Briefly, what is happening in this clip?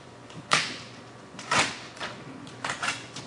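Vinyl wrap film crackling and snapping as it is lifted and stretched, with a hard card squeegee scraping it down onto the hood, in irregular bursts of clicks and rustles.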